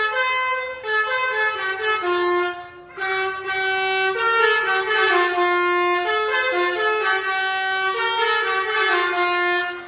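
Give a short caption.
A tour bus's multi-tone telolet (Basuri) air horn played as a tune, note by note in quick steps up and down, with a few short pauses between phrases.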